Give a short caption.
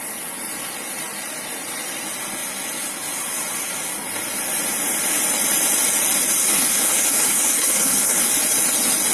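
Homemade sugar-and-potassium smoke bomb burning with a steady hiss.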